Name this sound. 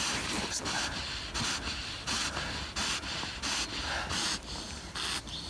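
dog breathing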